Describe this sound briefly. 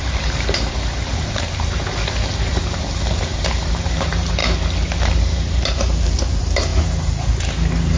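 Battered banana pieces deep-frying in hot oil in a wok: a steady sizzle with scattered sharp crackles and clicks as they are lifted out with a wire strainer and chopsticks.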